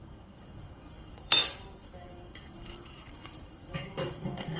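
Kitchen handling on a ceramic plate: one sharp clink with a short ring about one and a half seconds in, then a few softer knocks near the end.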